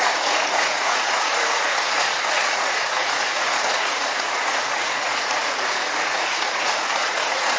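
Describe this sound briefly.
Sustained applause from a large crowd of parliament members, a dense, even clapping that starts as the speech ends and holds steady.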